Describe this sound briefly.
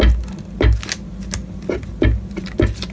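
Paper scraps being handled and torn, with clusters of sharp taps and knocks on a work surface.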